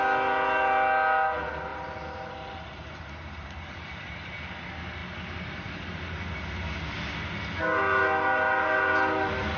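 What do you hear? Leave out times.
Diesel locomotive leading an intermodal freight train sounds its multi-chime air horn in the grade-crossing pattern: long, long, short, long.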